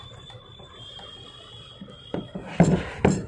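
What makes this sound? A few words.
sewing machine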